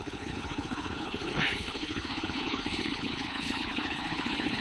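Hero XPulse single-cylinder motorcycle engine running steadily at low revs, an even fast pulsing. A brief falling sound comes about one and a half seconds in.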